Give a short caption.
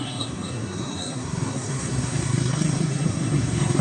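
Road traffic going by.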